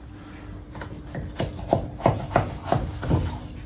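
Butcher's knife working a beef joint on a wooden chopping block: a string of irregular light knocks and taps, starting about half a second in, over a faint steady hum.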